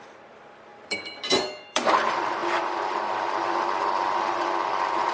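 A few metallic clanks with a ringing tone about a second in, then a small metal-cutting band saw switched on about two seconds in and running steadily.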